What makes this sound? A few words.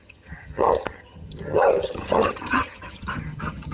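dog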